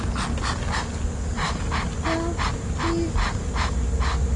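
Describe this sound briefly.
Bee smoker's bellows being pumped to puff smoke at a honey bee swarm.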